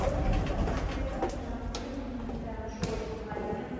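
Footsteps on a hard stone floor, a few sharp steps, over indistinct voices in a reverberant hall.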